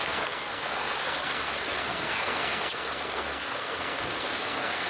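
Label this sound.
boat wake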